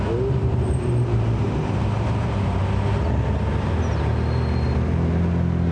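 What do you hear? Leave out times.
Sports car engines and exhausts as a line of supercars drives slowly past, the revs rising and falling.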